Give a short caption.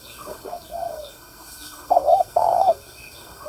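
Female spotted dove cooing.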